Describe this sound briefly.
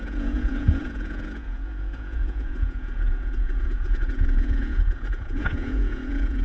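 KTM dirt bike engine revving up and down as the bike climbs a steep, rocky single-track trail, its pitch rising and falling with the throttle. Knocks from the rocky ground and a steady low rumble run under it.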